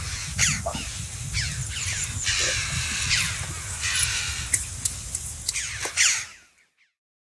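Crow-family birds calling repeatedly with short, harsh, sweeping calls over a steady low rumble. The sound fades out to silence about six seconds in.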